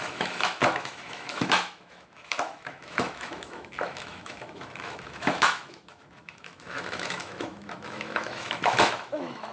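Stiff clear plastic blister packaging of a fingerboard set crackling and cracking as it is pried open by hand, in irregular crinkles with several louder snaps.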